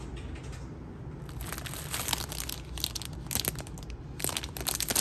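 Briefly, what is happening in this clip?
Plastic-wrapped amenity packets crinkling as they are picked up and handled, in about five separate bursts.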